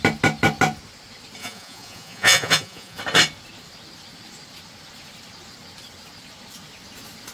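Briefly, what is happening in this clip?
Sharp knocks and clinks of hard objects being handled.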